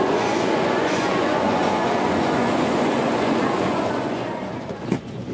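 Interior running noise of an N700-series Shinkansen passenger car: a steady, loud rumble and hiss that falls off about three and a half seconds in, with a single knock about four and a half seconds in.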